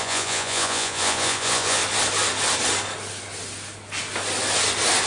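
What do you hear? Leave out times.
Small sanding block rubbed by hand across a sheet of balsa wood in quick back-and-forth strokes.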